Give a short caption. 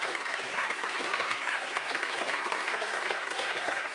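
Audience applauding, a steady, dense clapping that holds throughout.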